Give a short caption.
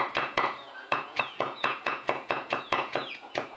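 Knife chopping vegetables on a wooden block.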